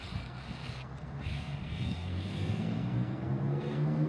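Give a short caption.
2006 BMW M3's inline-six through a straight-piped Magnaflow exhaust, heard as the car drives away and fades into the distance.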